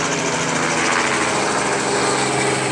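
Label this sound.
helicopter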